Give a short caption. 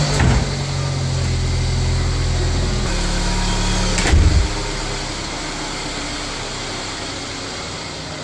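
A Mercedes-Benz sedan's engine running steadily.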